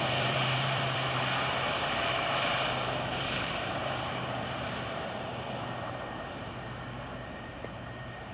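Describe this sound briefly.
Twin turboprop engines of a Dornier 228 running as the aircraft moves along the runway. A steady low propeller drone with a thin whine over engine rush, fading steadily as the plane draws away.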